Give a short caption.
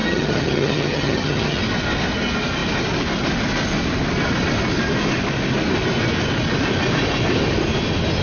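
Empty steel coal hopper cars of a long freight train rolling past at close range: a steady, loud rumble and rattle of wheels on rail, with faint high ringing tones over it.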